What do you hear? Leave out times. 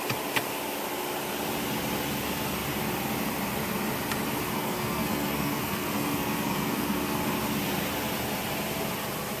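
Steady hum of a Hyundai Sonata running, heard inside the cabin: the idling engine with the ventilation fan blowing.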